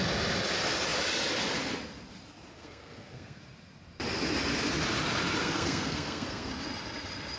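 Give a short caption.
Wooden roller coaster train running along its track with a rushing rumble.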